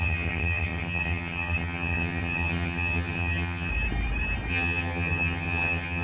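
Level crossing audible warning alarm, the two-tone 'yodel' of a UK automatic half-barrier crossing, sounding a rapidly repeating warble as the amber road light changes to flashing red. It warns that a train is approaching and the barriers are about to lower.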